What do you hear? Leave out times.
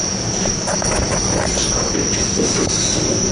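Crickets trilling steadily at a high pitch. A few faint clicks and rustles come from the phone being handled close to the skin.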